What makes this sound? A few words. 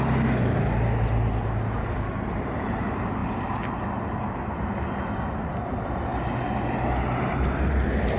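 car engine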